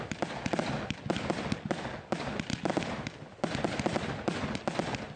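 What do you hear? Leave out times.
Aerial fireworks bursting overhead in a rapid, near-continuous barrage of bangs, with brief lulls.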